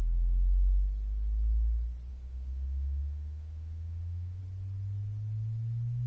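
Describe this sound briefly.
Tang Band W3-1876S 3-inch subwoofer in a 3D-printed PLA folded-waveguide enclosure playing a slow sine sweep, a single low tone rising steadily in pitch from deep bass into the upper bass.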